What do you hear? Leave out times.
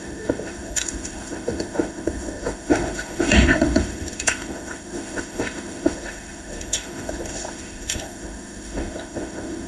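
Close-up chewing and biting sounds of a person eating fish: small wet mouth clicks and smacks throughout.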